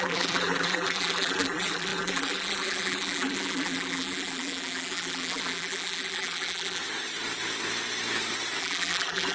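Volvo FH16 pulling truck's diesel engine running hard under full load as it drags a weight-transfer sled, a steady deep drone that sags a little midway and climbs again near the end.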